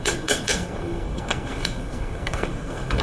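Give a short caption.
Small plastic toy pieces clicking and tapping as they are handled and set down, in scattered groups of two to four sharp clicks.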